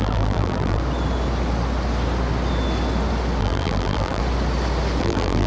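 A steady rushing noise with a low hum beneath it, and a few faint short chirps over it.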